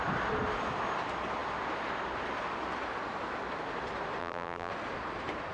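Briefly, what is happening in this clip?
Freight train of wood-chip and log cars rolling past with wheels clicking over rail joints.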